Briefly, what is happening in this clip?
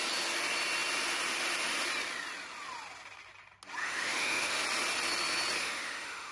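Hilti TE 905-AVR electric demolition hammer switched on with no bit fitted.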